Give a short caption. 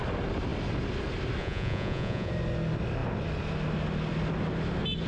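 Yamaha MT-03 motorcycle engine running at a steady cruising pitch under heavy wind rush on the microphone.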